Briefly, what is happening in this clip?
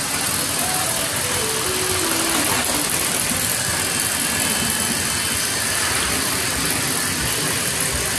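Tri-ang Hornby 00-gauge model train running on the layout: a steady motor hum and the rumble of wheels on track.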